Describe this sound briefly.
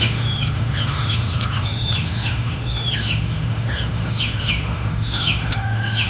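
Birds chirping in quick, repeated short calls throughout.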